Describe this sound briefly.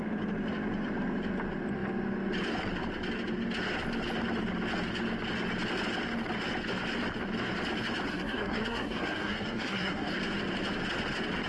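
Freightliner plow truck's diesel engine running under load, its pitch stepping up and down as the speed changes, over a steady rushing noise from the plow blade moving snow.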